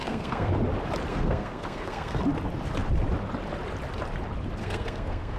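Kayak paddle strokes dipping and splashing in flat river water, with water dripping and lapping against the plastic hull, and some wind on the microphone. One louder thump about two and a half seconds in.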